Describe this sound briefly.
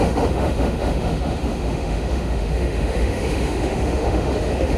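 Freight cars of a passing Norfolk Southern train rolling by, their steel wheels running steadily on the rails with a clickety-clack over the rail joints.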